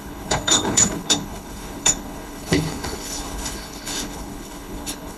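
Steel locking pliers clinking sharply against metal as they are handled and repositioned on a rusted-on pistol barrel clamped in a vise. About six bright, ringing clinks fall in the first three seconds, the loudest about a second in, followed by faint handling noise.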